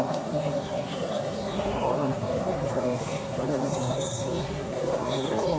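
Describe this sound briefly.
Small songbirds singing in short high chirps over a steady drone that falls slightly in pitch.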